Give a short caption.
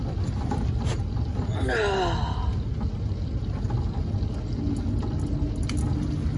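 Steady low wind and water noise around a small fishing boat while a limb line is pulled in by hand.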